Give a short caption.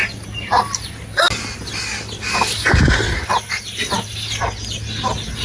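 Chickens clucking on and off, with light taps and clicks as food is handled on a tray.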